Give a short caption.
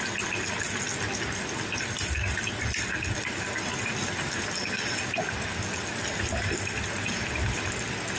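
Fish steaks being laid into simmering masala gravy in a clay pot: small wet splashes and plops over a steady bubbling.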